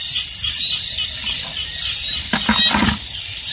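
Night insects chirring steadily, with a short cluster of knocks and rattles a little under two and a half seconds in.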